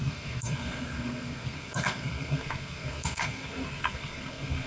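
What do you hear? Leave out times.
Computer mouse clicks, sparse and some in quick pairs, against near silence.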